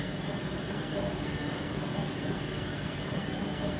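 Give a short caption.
Weiler DZ 42 CNC lathe running: a steady machine hum with a faint whine that rises and falls a couple of times.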